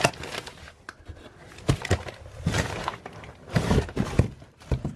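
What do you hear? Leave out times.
Foil pouches and drink cans being handled and rummaged through in a cardboard box: dense rustling, crinkling and knocks in irregular bursts.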